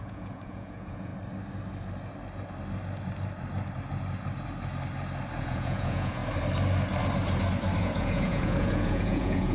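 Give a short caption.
Built Boss 351 Cleveland V8 of a 1979 Ford Ranchero GT driving past.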